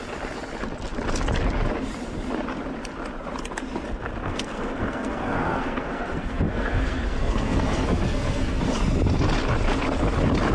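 Wind buffeting the microphone over a mountain bike rolling down a rocky trail, with scattered sharp knocks and clatter as the tyres hit rock. The noise grows louder through the second half.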